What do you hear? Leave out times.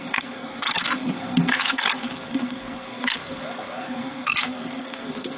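Irregular bursts of rustling and crinkling from small plastic component bags and paper packaging being handled, over a faint steady hum.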